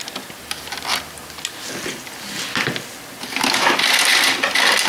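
Plastic inkjet printer being handled and shifted on a desk: a few light clicks and knocks, then scraping and rustling from about three and a half seconds in as it is gripped and turned.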